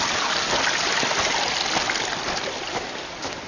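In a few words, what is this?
stream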